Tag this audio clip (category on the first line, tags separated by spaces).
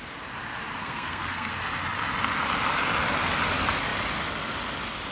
Sound effects > Vehicles
automobile outside vehicle car